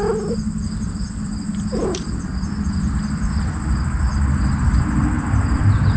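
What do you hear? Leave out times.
Kittens meowing: about ten short, high-pitched meows, some coming in quick runs of two or three.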